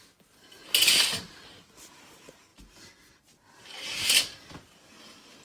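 Two short scraping swishes about three seconds apart: a lace curtain being pulled aside and a sliding glass door moved along its track.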